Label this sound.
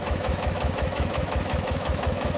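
diesel engine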